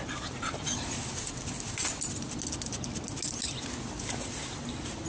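Metal chain-link gate rattling and clinking in a quick irregular series of sharp clicks, about one and a half seconds in and lasting under two seconds, the loudest clink near the end of the series, as the gate is worked during a dog's wait-at-the-door training.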